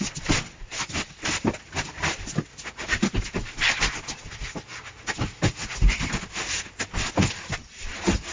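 Handling of bulky packaging: foam wrap and polystyrene end caps rustling and creaking, with scattered knocks against the cardboard box as a large monitor is lifted out. The loudest knock comes about seven seconds in.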